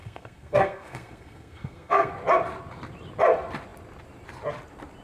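A dog barking, about five short barks spaced a second or so apart.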